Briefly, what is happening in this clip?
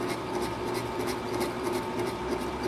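Drill press running with a twist drill cutting through a brass block: a steady motor hum with light scratchy ticks from the cut. The spindle is turning too slow for the size of the bit and for brass.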